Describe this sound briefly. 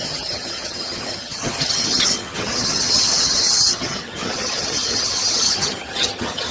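CNC cutting machine working through a panel.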